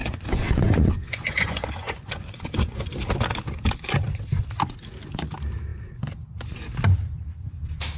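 Plastic wire-harness cover under a car's dashboard being twisted and broken apart with pliers: irregular cracks, snaps and clicks of plastic, with wiring and connectors rattling.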